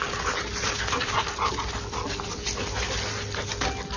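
Dogs panting while playing tug-of-war with a rope toy.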